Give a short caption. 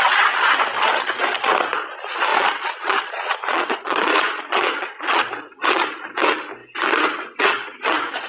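Refrozen crushed block ice crunching between the teeth.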